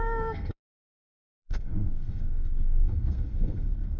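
A single steady pitched note with a brief rising start, held for under a second and cut off sharply into about a second of dead silence. The car's low engine and road noise in the cabin then comes back with a click.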